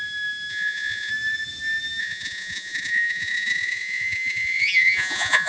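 Theremin holding a single high tone that slowly rises in pitch as a rabbit's ears move near its pitch antenna. About five seconds in the note gives a quick upward swoop and stops, and a woman laughs.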